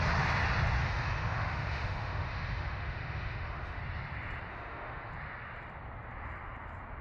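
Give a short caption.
Boeing 787-8 Dreamliner's jet engines at takeoff thrust as the airliner rolls past, lifts off and climbs away.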